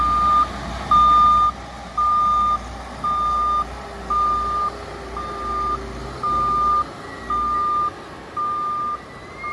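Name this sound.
backup alarm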